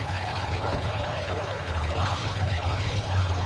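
Steady low engine rumble from a mud-bog race vehicle, with faint crowd voices mixed in.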